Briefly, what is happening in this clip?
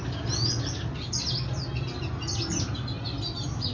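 Red siskins chirping and twittering almost without pause, many quick high chirps and short trills, over a steady low hum.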